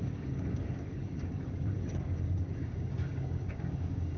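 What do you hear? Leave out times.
Loaded container wagons of a freight train rolling past at close range, a steady low rumble.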